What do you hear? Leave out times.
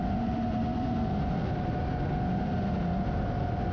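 FPV quadcopter's motors and propellers whining at a steady, held pitch in fast, low forward flight, with rushing air noise underneath.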